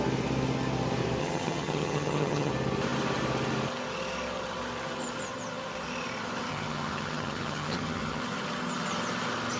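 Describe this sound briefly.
Steady low drone of a motor vehicle's engine running, over a haze of outdoor noise.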